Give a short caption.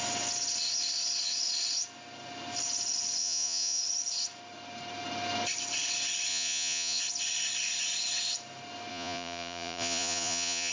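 Metal lathe running with a steady whine while a cutting tool turns a small brass part, the cuts coming in several separate passes with short gaps between them.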